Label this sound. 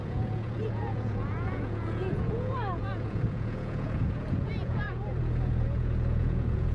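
truck engine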